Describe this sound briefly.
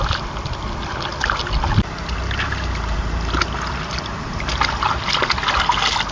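Shallow river water splashing and sloshing as fish are washed by hand, in irregular bursts of splashes with short pauses between, over a low rumble.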